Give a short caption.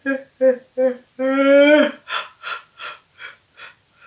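A woman's deliberate, voiced yawns.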